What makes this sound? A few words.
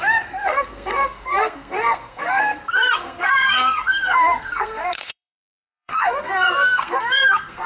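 puppies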